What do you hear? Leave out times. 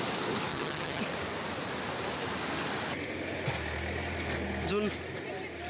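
A swollen, muddy mountain river rushing over boulders in a steady roar.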